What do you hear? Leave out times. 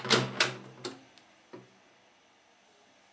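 Sharp microwave oven running on high with a low electrical hum while heating a cup of water.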